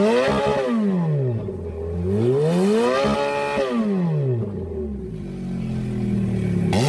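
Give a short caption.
Ferrari F430's V8 revved while stationary: two long revs rising and falling.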